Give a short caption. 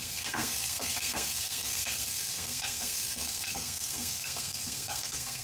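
Onion pieces and garlic sizzling in a ghee-and-oil tempering of mustard seeds, cumin and red chillies in a small aluminium pressure cooker.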